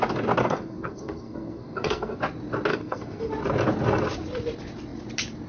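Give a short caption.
Scattered small clicks and taps of a screwdriver and loose screws against a TV's plastic back cover, with a few short rustles of handling.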